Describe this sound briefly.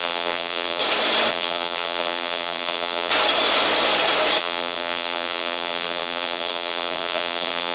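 Belt-driven sisal decorticating machine running steadily as it strips leaves into fibre and green pulp: a loud, continuous mechanical noise with a few steady hum tones in it.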